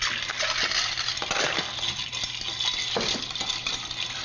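Ice clinking against a glass mixing glass as a cocktail is stirred with a metal bar spoon: a steady run of quick, light clinks.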